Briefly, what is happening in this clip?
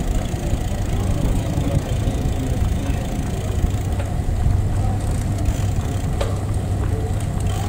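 A bicycle rolling over stone paving: steady rolling and riding noise.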